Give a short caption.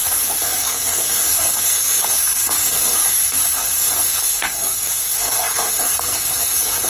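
Saag, garlic and spices frying in oil in a kadai on high flame, sizzling steadily while a spoon stirs them, with a few sharp knocks of the spoon against the pan.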